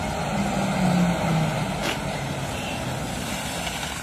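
A vehicle engine running faintly over steady outdoor noise, with a faint click about two seconds in.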